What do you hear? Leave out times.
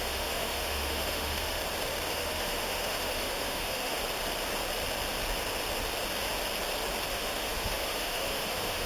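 Steady, even rushing background noise outdoors.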